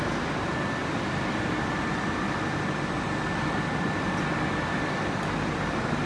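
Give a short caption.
Steady hum of machinery in a factory hall, with a thin steady whine held high above it and a few faint ticks.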